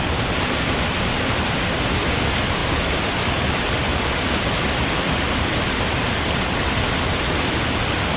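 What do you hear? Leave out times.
Small river waterfall: water rushing steadily over a low rock ledge and through the rapids below it.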